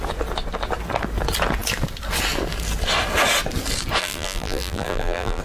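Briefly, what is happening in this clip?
Soft cake and chocolate mousse being eaten: wet bites, chewing and lip smacks.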